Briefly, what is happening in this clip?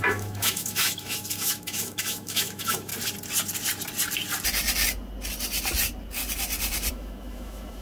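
A quick run of sharp metal clicks and a ringing clink as the bell-housing bolts are handled.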